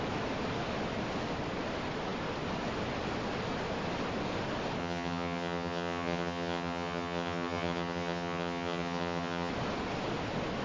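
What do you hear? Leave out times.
River rapids rushing: a loud, steady, even noise of churning whitewater.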